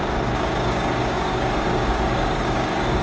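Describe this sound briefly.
Film projector running: a steady mechanical hum from its motor with a faint even pulse.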